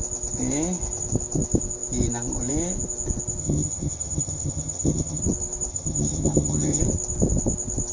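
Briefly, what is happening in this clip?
Steady high-pitched insect trilling in the background, with faint distant voices and scattered low knocks from handling.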